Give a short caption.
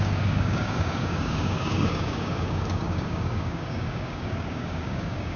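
Heavy diesel lorries passing on the road.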